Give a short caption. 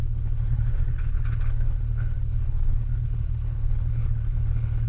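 Off-road 4x4 engine running slowly at low revs, a steady low rumble without revving.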